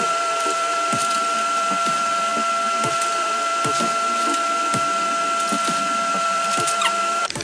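A steady machine whine with a faint tick about once a second, cutting off suddenly near the end.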